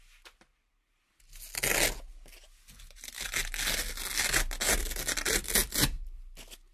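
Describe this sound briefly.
Velcro (hook-and-loop) pieces being peeled apart by hand, one after another.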